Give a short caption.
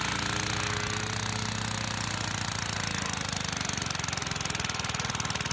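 Old Kohler engine on a Wacker plate tamper being pull-started cold with the choke on: four recoil pulls that don't catch.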